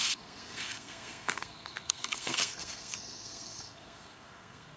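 Footsteps and rustling of people walking, with scattered sharp clicks and knocks. The loudest is a short noise at the very start.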